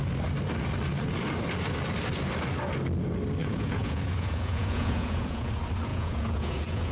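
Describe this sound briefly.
Loaded dump truck's diesel engine running with a steady low drone, with the cab and body rattling as it drives over a rough rock road, heard from inside the cab.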